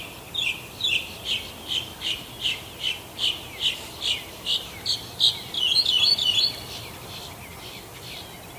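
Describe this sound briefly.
Songbirds singing.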